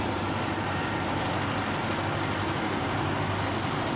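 Tractor's diesel engine running steadily as the tractor drives off towing a seeder and harrow.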